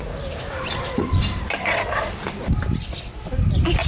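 Metal spoon scraping and clinking against a frying pan as fried potatoes are spooned out onto a glass platter, in two clusters of clinks about a second in and near the end.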